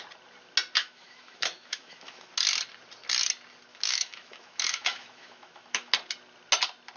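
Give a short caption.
Hand socket ratchet clicking in quick runs of strokes, with short pauses between the runs, as a fastener is turned.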